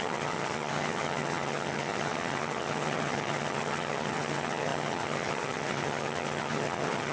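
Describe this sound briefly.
Steady rushing of aquarium water, the constant flow and bubbling of a tank's filter or aeration, unchanging throughout.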